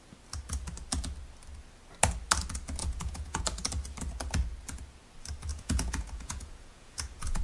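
Typing on a computer keyboard: irregular keystrokes that start about half a second in.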